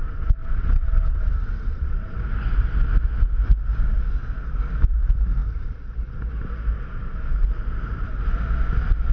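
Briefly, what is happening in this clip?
Wind buffeting an action camera's microphone during a snowboard descent, a constant low rumble, with the hiss of the snowboard sliding and scraping over packed snow.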